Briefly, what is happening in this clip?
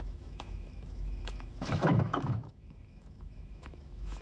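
Crickets chirping in a steady pulse, with scattered footsteps and clicks.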